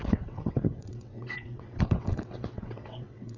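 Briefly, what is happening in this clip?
Mobile phone being handled, with short keypad clicks and rustling bumps.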